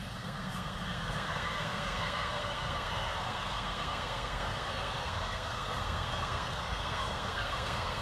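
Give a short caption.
Long electric-hauled freight train passing, trailers on flat wagons behind a Siemens Vectron locomotive: a steady rumble and clatter of wheels on rail with a faint ringing hum.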